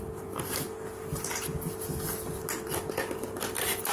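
Light plastic clicks and rustling from handling a GoPro Hero 9 camera in its Media Mod housing, a few sharper ticks scattered through, with the last ones coming close together near the end.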